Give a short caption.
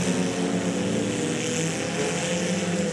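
Several small four-cylinder demolition-derby cars revving at once, their engine pitches rising and falling as they accelerate, reverse and ram each other.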